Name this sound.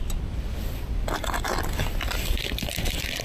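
plastic wrapper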